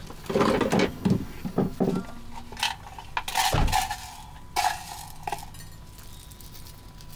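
Kitchen utensils clinking and knocking on metal, a string of separate irregular taps and clinks, the loudest about three and a half seconds in.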